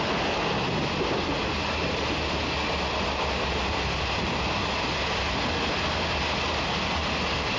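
Taiwan Railway parcel train running at speed: a steady rush of track and running noise with a low hum underneath, holding at an even loudness throughout.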